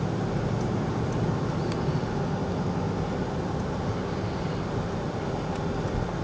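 Steady road and engine noise of a moving car, heard from inside its cabin: an even low rumble with no changes in speed.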